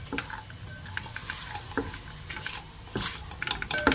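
Chopped onions and green capsicum sautéing in oil in a metal pot, sizzling softly while a silicone spatula stirs them, with irregular scrapes and clicks against the pot.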